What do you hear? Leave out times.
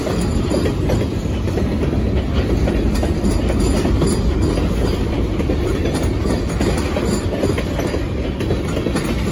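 Freight train cars, covered hoppers and tank cars, rolling steadily past at close range: a continuous rumble of steel wheels on the rails, with scattered clacks as the wheels cross rail joints.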